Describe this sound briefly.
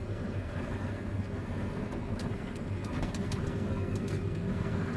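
Claas Lexion 750TT combine harvester running steadily under load while cutting and threshing wheat, as heard inside the cab: a constant engine and machinery drone.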